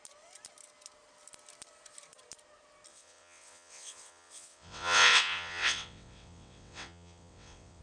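Steel bars clinking and sliding against each other and on a steel welding table as they are laid side by side. There are scattered light clicks, then a louder clatter about four and a half seconds in, followed by a couple of sharp clicks.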